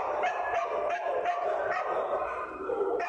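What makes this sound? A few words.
dogs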